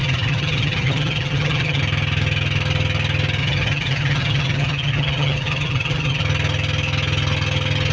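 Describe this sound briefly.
Pumpboat engine running steadily, a constant low drone that does not change.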